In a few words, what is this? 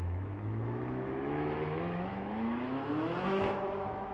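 sports car engine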